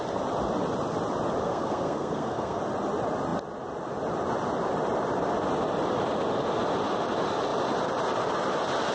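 Ocean surf breaking close by, with foam rushing up the sand in a steady wash of water noise. The sound drops suddenly about three and a half seconds in, then swells back louder as the next wave comes in.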